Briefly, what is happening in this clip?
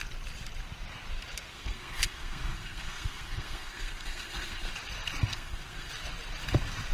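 Small waves washing and lapping over a low, wet concrete pier, with wind rumbling on the microphone and a few sharp clicks and splashes.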